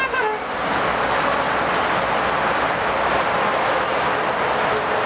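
A horn sounds a steady tone and stops under half a second in, giving way to a steady, loud wash of noise from a street march: the crowd of marchers moving along the road.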